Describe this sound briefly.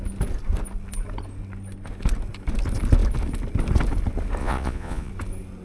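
Mountain bike riding down a rough dirt and rock trail: tyres crunching and sliding over the surface, with chain and frame rattling in quick clicks and knocks over bumps and several louder surges of tyre noise.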